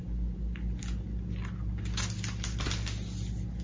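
Paper pages of a large picture book being handled and turned: soft rustles and small clicks, with one sharper click a little past halfway.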